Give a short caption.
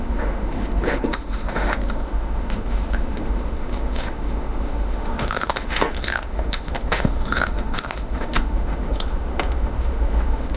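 Close-up crunching and chewing of raw swimming crab: shell and legs cracking with many sharp crackles and clicks as the crab is bitten and pulled apart, over a steady low hum.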